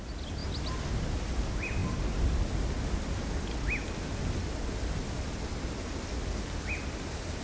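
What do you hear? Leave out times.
Steady low wind rumble on the microphone.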